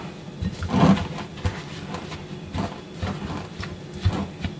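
A silicone spatula stirring and scraping thick, crumbly semolina dough in a glass mixing bowl, a soft scrape every second or so. A single sharp knock right at the start is the loudest sound.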